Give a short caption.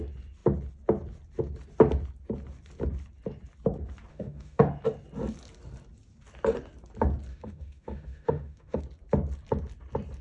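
Large kitchen knife chopping soft roasted eggplant flesh on a plastic cutting board.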